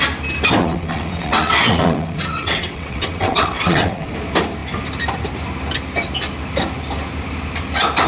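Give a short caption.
Case CX160C excavator's diesel engine running steadily under irregular metallic clanks and bangs, steel against steel, as the machine climbs a ramp into a steel gondola railcar.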